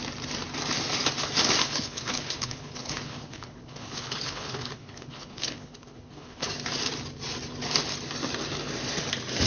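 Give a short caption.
Paper sandwich wrapper crinkling and rustling as it is unfolded by hand from around a tortilla wrap.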